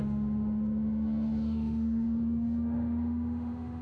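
Volkswagen Golf GTI's turbocharged four-cylinder engine heard from inside the cabin, pulling steadily under load with a drone whose pitch rises slowly as the car gains speed.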